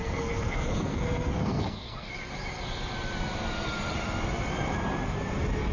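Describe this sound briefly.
Electric rental go-kart driven at speed, its motor whine gliding up and down as it accelerates and slows through the corners, over steady rushing noise.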